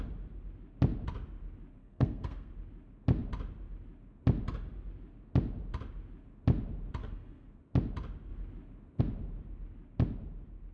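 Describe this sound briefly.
Fireworks bursting in a steady series.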